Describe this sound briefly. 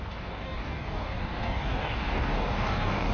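A van driving past close by on a cobblestone street, its noise swelling.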